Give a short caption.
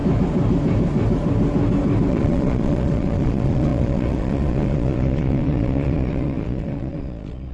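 Diesel locomotive engine running close by.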